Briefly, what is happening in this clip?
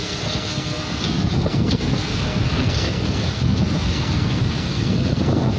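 Kobelco SK75 hydraulic excavator running steadily as it digs, its diesel engine working the boom and bucket, with wind buffeting the microphone.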